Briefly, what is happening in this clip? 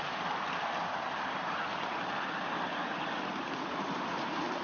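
Miniature ridable train running along its track with passengers aboard: a steady rolling noise of the wheels on the rails.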